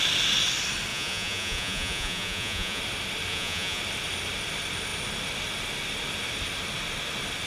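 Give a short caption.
De Havilland DHC-3 Otter turboprop's engine and propeller droning steadily, heard inside the cabin, with a low hum and a high turbine whine.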